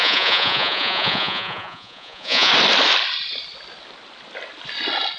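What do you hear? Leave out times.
Small waves breaking and washing up a pebble beach.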